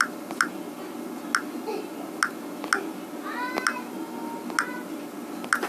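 Eight sharp, irregularly spaced clicks of phone keyboard taps as the captcha letters are typed, with a faint, brief high-pitched voice in the background about three and a half seconds in.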